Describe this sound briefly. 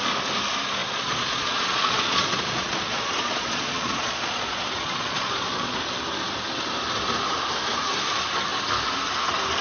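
HO scale Amtrak model train running on its track: a steady whir of the locomotive's small electric motor and gears, with the wheels clicking and rattling over the rails.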